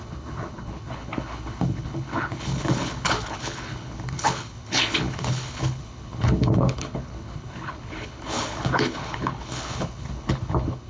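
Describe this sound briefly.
Hands swishing and squeezing through a basin of watery shaving-cream lather, making irregular wet squelches, sloshes and pattering pops.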